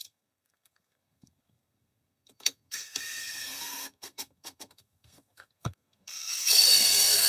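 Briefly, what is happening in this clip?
Cordless drill running in several short bursts with a steady motor whine, drilling holes through a sliding closet door's bottom track, with clicks and knocks of handling between the bursts.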